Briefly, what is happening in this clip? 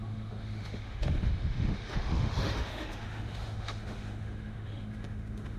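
Brushless electric motor of a 1/10-scale Losi Baja Rey RC truck whining as the truck drives past close by.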